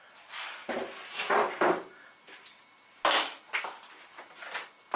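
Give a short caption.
A sheet of half-inch cement board and the gear around it being handled: scattered knocks, scrapes and rustles.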